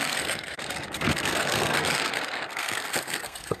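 Wind driving snow across open ground: a steady hiss, with one brief knock about a second in.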